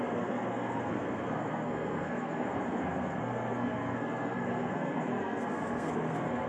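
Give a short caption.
Steady rumble and hiss of a railway station hall, with trains running or idling at the platforms; the sound holds level throughout.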